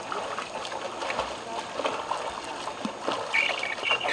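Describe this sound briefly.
Swimming strokes and kicks splashing in open water, with an irregular run of splashes and sloshing throughout.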